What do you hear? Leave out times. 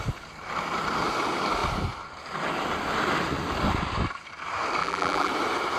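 Alpine skis hissing and scraping over groomed corduroy snow through linked turns, with wind rushing over the microphone.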